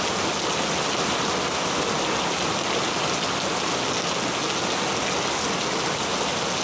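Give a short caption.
Steady rain falling: an even hiss with scattered faint drop ticks, unchanging throughout.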